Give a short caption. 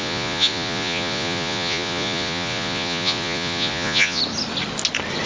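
Forest ambience: a faint steady hiss with short, scattered bird chirps and a few sharp clicks.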